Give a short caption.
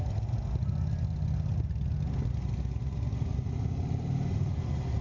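Motorcycle engine running while riding.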